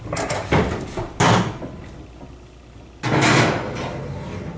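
An oven door and rack being handled while a cast iron skillet is loaded into a kitchen oven. There are a couple of light knocks, then a sharp clunk about one and a half seconds in, and a longer sliding clatter a little after three seconds that fades out slowly.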